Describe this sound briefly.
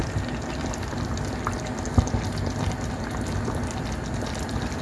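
Liquid simmering in a frying pan: steady bubbling with irregular small pops and ticks, as the soda, lemon and soy sauce broth around chicken nuggets boils down.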